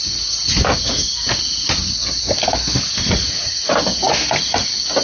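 Light, scattered knocks and clacks of long hollow cane poles being handled and knocked against one another, about a dozen, some in quick pairs. A steady high chirring of insects runs behind them.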